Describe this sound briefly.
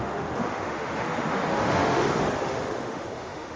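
Wind on the microphone and small waves washing on a lake shore.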